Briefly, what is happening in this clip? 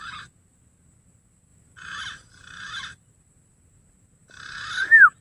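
Green pigeon (punai) calling.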